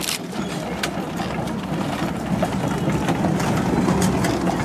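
A steady low rumble with scattered light clicks and taps.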